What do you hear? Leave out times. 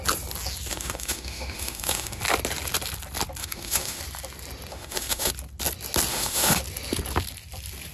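Plastic shrink wrap being torn and crinkled off an album, with a run of crackles and a few sharp snaps.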